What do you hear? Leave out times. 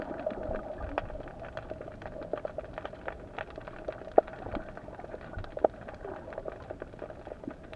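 Underwater sound on a rocky seabed: a steady muffled hum dotted with many small clicks and crackles.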